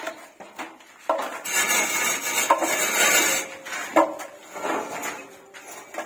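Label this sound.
putty knife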